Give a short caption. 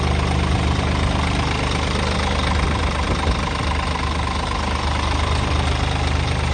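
The 13-litre inline-six diesel of a Scania P 450 Euro 6 truck idling steadily, heard at the open engine bay.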